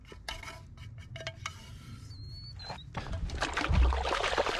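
A utensil clicking and scraping against a small metal camp pan, then water splashing and swishing as a hand moves through shallow lake water in the second half, with one heavy splash near the end.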